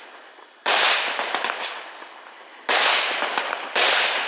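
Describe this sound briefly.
Outlaw Justice, a 36-shot 500-gram consumer fireworks cake, firing its shots in sequence.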